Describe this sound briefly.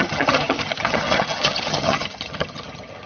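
Mountain bike descending a rocky trail.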